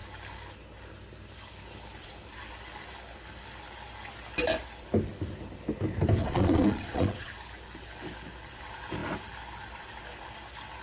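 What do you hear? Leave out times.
Dishwashing at a stainless steel sink full of suds: a thin stream of tap water runs into the basin while a glass jar is scrubbed with a mesh scrubber by rubber-gloved hands.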